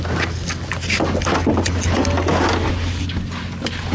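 Small boat's engine idling with a steady low hum, under scattered knocks and clatter as people and gear settle aboard.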